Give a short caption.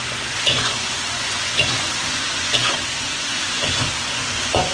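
Long beans sizzling as they are stir-fried in a wok.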